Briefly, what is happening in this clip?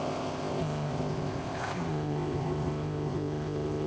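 Ford V10 gas engine of a Class A motorhome working hard up a mountain grade, heard from inside the cab as a steady drone.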